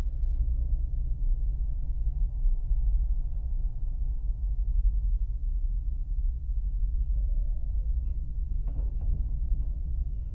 Kaunas, Lithuania, abandoned autodrom
Abandoned autodrom. This was very popular in soviet times: you could drive small electrical cars on a special place. For the recording I placed magnetic geophone on some kind of metallic mesh that at the roof. The purpose of the mesh was to give electrical phase to the small cars.
Kauno apskritis, Lietuva, 19 August 2021